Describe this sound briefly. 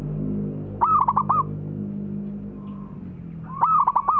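Zebra dove (perkutut) cooing.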